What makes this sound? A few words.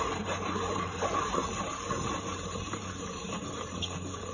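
pencil sharpener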